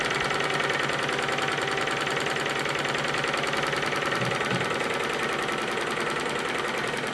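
Small DMF Stirling hot-air engine running at full speed, about 600 rpm: a rapid, even mechanical clatter from its crank and linkage.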